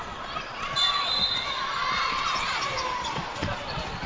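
A basketball being dribbled on a hardwood gym floor during a children's game, with faint voices and shouts echoing through a large hall.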